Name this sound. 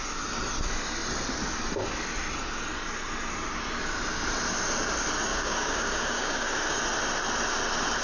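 hot air station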